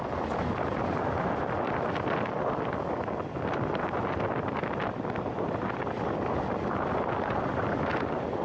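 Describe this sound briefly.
Wind rushing over the microphone of a BMW motorcycle riding a gravel mountain track, with the bike's engine and tyres on the gravel mixed into the steady noise. Scattered small clicks come through, like stones kicked up by the tyres.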